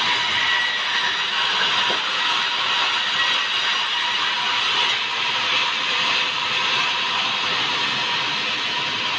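Sawmill band saw running and ripping timber into planks: a steady, loud rushing whine with a faint steady tone.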